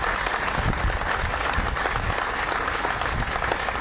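Audience applauding, many hands clapping in a steady dense patter.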